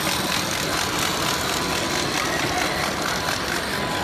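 HOe narrow-gauge model train running past on its track, its wheels clicking faintly and irregularly over the rails, against a steady hall background noise.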